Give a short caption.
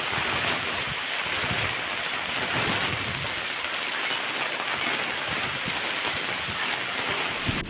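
Heavy rain mixed with hail pelting down in a dense, steady hiss.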